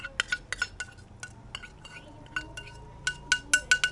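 A metal spoon scraping and tapping against a metal bowl, a quick run of short ringing clinks that come thickest near the end, as masala paste is scraped out of the bowl.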